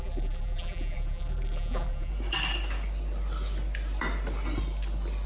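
Tableware clinking: a ringing clink of a utensil on a dish about two seconds in and a sharp single tap about a second and a half later, over a steady low hum.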